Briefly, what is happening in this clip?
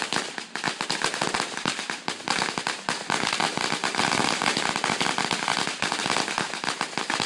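Firecrackers going off on the ground in a long unbroken run.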